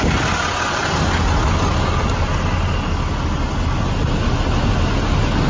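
A Ram 4500's 6.7 Cummins straight-six diesel idling steadily, with wind buffeting the microphone near the start.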